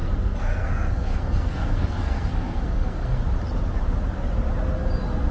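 A bird gives a harsh, crow-like call about half a second in, over a steady low rumble.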